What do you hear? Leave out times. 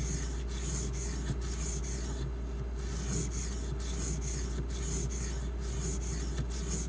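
A 1095 carbon-steel pocketknife blade being stroked back and forth on a Shapton Glass sharpening stone while its bevel is reprofiled.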